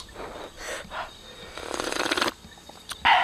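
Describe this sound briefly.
A man sniffing hard at the cooked eel.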